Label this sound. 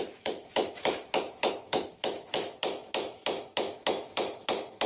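hammer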